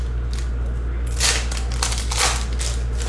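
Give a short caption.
Foil trading-card pack wrappers being torn open and handled, giving short irregular crinkles and crackles as the cards are pulled out, over a steady low hum.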